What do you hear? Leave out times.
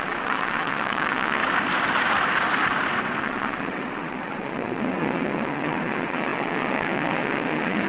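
Molten steel tapping from an LD oxygen converter into a teeming ladle.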